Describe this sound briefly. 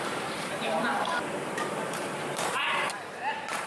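Badminton rackets striking a shuttlecock again and again in a rally, each hit a sharp crack, with players' voices calling out between strokes.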